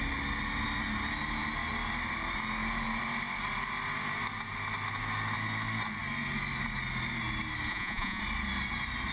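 Racing stock car's engine run hard on the oval, heard from inside the cockpit: a loud, steady drone whose pitch dips slightly and climbs again through a turn. The sound cuts off suddenly near the end.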